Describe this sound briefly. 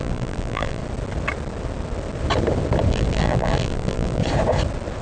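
Handling noise on a model airplane's on-board camera.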